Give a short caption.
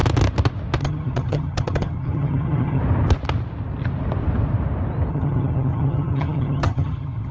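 Fireworks display.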